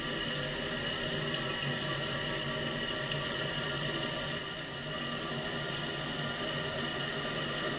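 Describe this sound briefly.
Fluidmaster 400A fill valve refilling a toilet tank after a flush.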